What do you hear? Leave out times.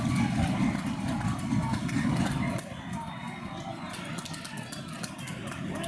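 Crowd of spectators at a rugby league ground.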